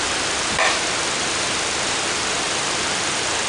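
Steady faint hiss of room tone, with a single short click about half a second in.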